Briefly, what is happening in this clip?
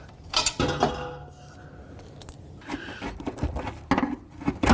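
Metal clinks and clanks of wrenches and a loosened exhaust pipe section on a 2000 Acura Integra Type R being worked free and handled.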